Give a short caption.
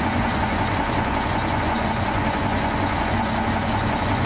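Mack E7 12.0-litre straight-six turbo diesel of a 2002 Mack MR690S refuse truck idling steadily.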